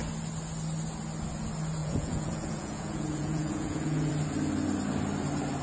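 An engine running steadily, a low even tone with a fainter higher one, over outdoor noise, with one short click about two seconds in.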